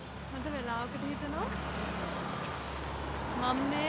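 Steady outdoor road traffic noise, with a person's voice heard briefly about half a second in and again near the end.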